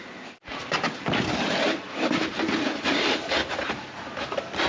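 Moulded floor mat being pressed and rubbed into the plastic under-floor well of a Tesla Model Y's trunk by hand: a string of irregular soft knocks and rubbing scrapes.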